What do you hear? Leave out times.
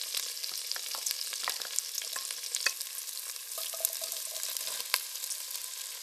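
Chopped red capsicum and onion frying in oil in an enamelled cast-iron pot, sizzling steadily while a wooden spatula stirs and scrapes them around.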